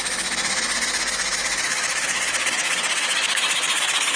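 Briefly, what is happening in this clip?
Tiny transparent two-cylinder opposed air engine running fast on compressed air: a steady, high hiss of air through its cylinders and exhaust ports.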